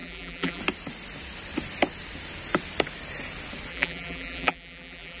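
A metal spoon pressing and scraping stiff carp-bait dough in a plastic bowl, giving irregular sharp ticks as it knocks against the bowl, about ten in all.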